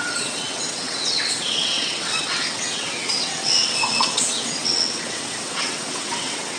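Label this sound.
bird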